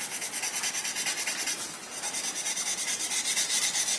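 A Derwent Lightfast coloured pencil rubbing on paper in quick, even back-and-forth strokes, with a short break about two seconds in. It is laying a light blue thickly over darker blue in the sky, blending and burnishing the layers below.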